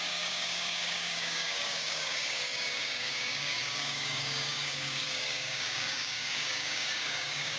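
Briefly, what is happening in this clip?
Angle grinder with a polishing wheel running steadily against a stainless steel railing tube, a dense grinding hiss over a motor whine whose pitch wavers as the wheel is pressed on and eased off.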